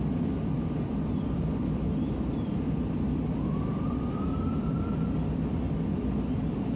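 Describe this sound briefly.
Fire trucks' engines running at a fire scene, a loud, steady low rumble.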